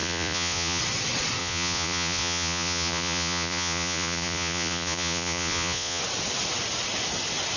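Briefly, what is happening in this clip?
MQ-8B Fire Scout unmanned helicopter's turboshaft engine and rotors turning at speed: a steady, loud turbine whine over a low rotor drone.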